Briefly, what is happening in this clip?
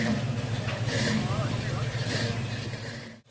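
Classic car and pickup engines running as vehicles drive past, in edited clips: first a steady low engine rumble.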